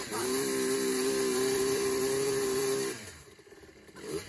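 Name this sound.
ATV engine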